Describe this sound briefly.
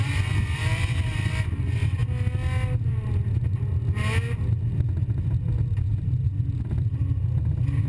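Folkrace car's engine heard from inside the car, revving up and falling away again and again as it is driven hard on a dirt track, over a constant heavy low rumble.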